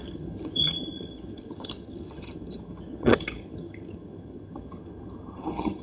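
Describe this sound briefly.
A person sipping and swallowing tea from a mug close to the microphone, with small wet mouth clicks between sips.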